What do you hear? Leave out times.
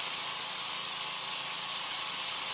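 Troy-Bilt 2200 psi gas pressure washer running steadily, its engine under the hiss of the water jet from an oscillating tip blasting concrete.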